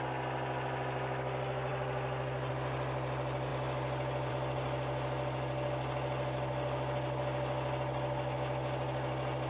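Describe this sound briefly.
Sharp knee mill (Bridgeport-type) running, its spindle humming steadily while the carbide cutter mills a bevel into AR400 steel plate.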